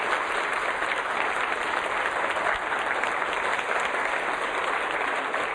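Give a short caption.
Audience applauding steadily after an operatic aria ends.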